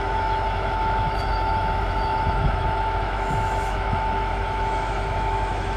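Train locomotive running steadily: a low rumble with a steady high whine over it and a fainter lower tone.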